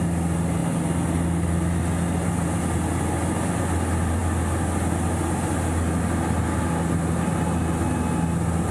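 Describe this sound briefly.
Pitts Special S2A's four-cylinder Lycoming aero engine and propeller droning steadily through aerobatic manoeuvres.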